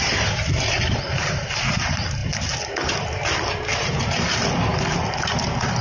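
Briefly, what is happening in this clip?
Wet cement slurry mixed with damp-proofing liquid being worked by hand in a round mixing basin: continuous squelching and scraping, with scattered sharp knocks.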